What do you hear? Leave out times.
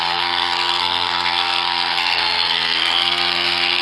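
Small 49cc two-stroke pocket bike engine on a motorized bicycle, heard up close.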